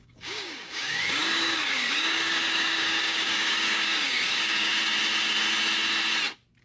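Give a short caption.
A few sharp hammer taps on a center punch.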